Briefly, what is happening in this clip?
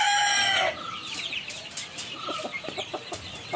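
Silkie chickens crowing and clucking.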